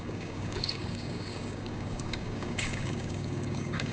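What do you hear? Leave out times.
A boat motor hums steadily at a low pitch.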